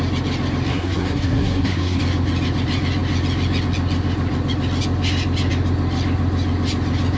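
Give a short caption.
A boat's engine running with a steady low drone.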